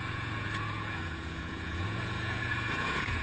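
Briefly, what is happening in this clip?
ATV engine running at trail speed, its pitch rising and falling as the throttle is worked, with a few sharp knocks along the way.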